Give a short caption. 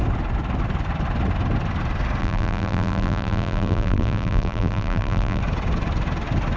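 Heavy farm machinery engine running steadily, a loud, even engine noise with a strong low rumble and no change in pace.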